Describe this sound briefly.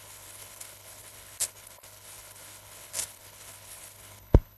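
Old-film soundtrack noise.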